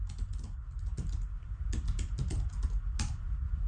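Typing on a computer keyboard: a quick, irregular run of keystrokes with a louder key press near the end, as a short name is entered at a terminal prompt. A steady low hum runs underneath.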